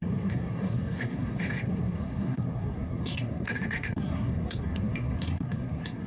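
Eggs being cracked by hand into a glass bowl: a string of short shell cracks and clicks, irregularly spaced, the sharpest about midway, over a steady low hum.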